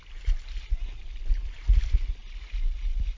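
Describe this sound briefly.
Water splashing and sloshing as people wade waist-deep through a lake, with irregular low knocks and rumble on the microphone.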